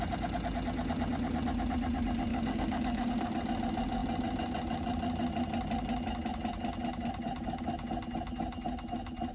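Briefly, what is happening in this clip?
Pentair diaphragm water pump running with a fast, even pulsing buzz.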